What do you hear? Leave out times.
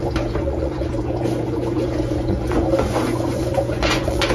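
Light rustles and small clicks of the Fluval 307 canister filter's packaging and parts being handled as it is unboxed, over a steady low hum.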